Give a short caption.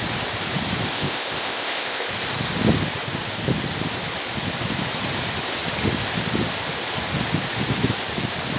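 Waterfall crashing down a rock face onto boulders: a steady, dense rushing hiss with uneven low surges under it.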